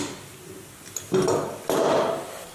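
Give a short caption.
Small metal parts handled on a wooden workbench: washers and nuts clinking, a nut threaded onto a bolt, and an adjustable wrench fitted to a nut on a zinc-plated steel suspension plate. Irregular clicks and clinks, some ringing briefly.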